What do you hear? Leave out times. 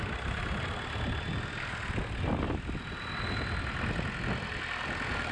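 Homemade 4x4 tractor's engine running while driving, its revs rising and falling.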